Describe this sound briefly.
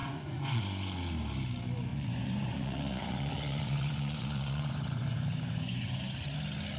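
Several demolition derby cars' engines running hard together, revving up and dropping back again and again so that their pitches rise and fall over one another.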